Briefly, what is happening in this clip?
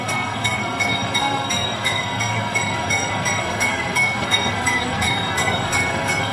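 Small diesel switcher locomotive hauling a caboose and a passenger coach past at close range.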